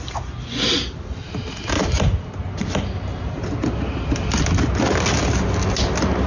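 Shears cutting plastic packing straps and tape on a cardboard box, with the box and loose straps being handled: irregular sharp clicks, snips and knocks, the loudest a little over one and a half seconds in, and a short scrape about half a second in.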